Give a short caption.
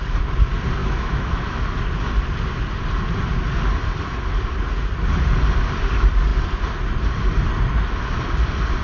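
Windsurf board sailing through choppy water, water rushing and splashing under the board, with wind buffeting the microphone.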